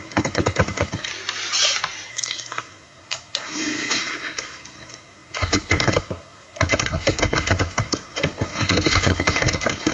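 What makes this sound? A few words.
keyboard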